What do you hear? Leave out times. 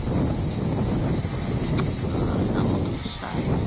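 Wind buffeting the camcorder's microphone in a loud, uneven rumble, with a steady high hiss above it.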